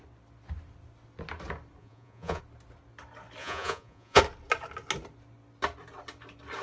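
Tech Deck fingerboard (a gold Plan B) skating on tabletop ramps: a series of sharp clicks and clacks at irregular intervals as the board's tail and wheels strike the ramp and table during trick attempts, with a short rolling stretch just before the loudest clack about four seconds in.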